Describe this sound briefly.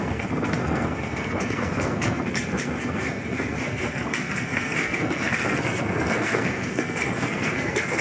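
A Sri Lanka Railways Class S13 diesel multiple unit running along the line, heard from an open door of the coach. It makes a steady loud rush of wind and running gear, with wheels clacking over rail joints throughout.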